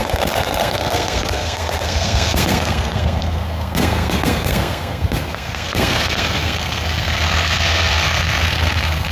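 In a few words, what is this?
fireworks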